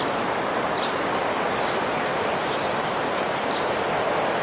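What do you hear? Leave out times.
Outdoor nature ambience: birds chirping over a steady wash of noise that slowly swells and eases.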